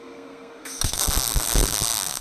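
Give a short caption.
MIG welder arc crackling and hissing as tack and short stitch welds are laid on a steel jig, in four bursts.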